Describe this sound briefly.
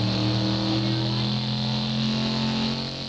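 Pickup truck engine running hard under load as it drags a pulling sled.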